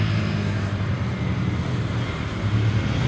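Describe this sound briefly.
Bajaj Pulsar N125's air-cooled 125cc single-cylinder engine being ridden hard on a tight track.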